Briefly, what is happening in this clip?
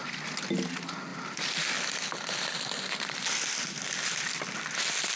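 Dry brush crackling and rustling under someone's footsteps and body as they scramble up a steep, overgrown hillside.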